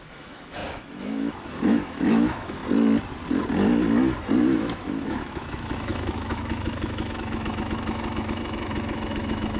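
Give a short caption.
Dirt bike engine starting out quietly.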